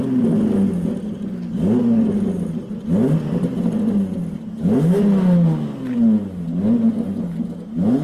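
1998 Toyota Sienna minivan's 3.0-litre V6 revved in about seven quick throttle blips through a custom side-exit exhaust. Each blip rises sharply and falls back to idle.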